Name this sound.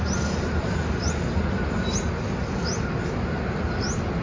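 bird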